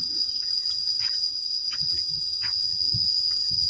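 Insects droning in one steady, high-pitched, unbroken chorus, with a few dull thuds of footsteps on the dirt path in the second half.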